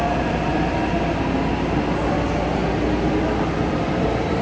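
Cabin noise of a Taipei Metro C381 steel-wheel metro train running between stations: a steady low rumble of wheels on rail, with a thin whine that rises slowly in pitch.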